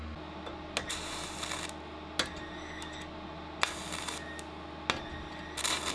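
Stick-welding arc from a 3 mm electrode at 40 A with arc force switched off, striking in short crackling spurts punctuated by sharp clicks, over a steady hum. It keeps going out: at this current without arc force the electrode barely wants to burn and only spits.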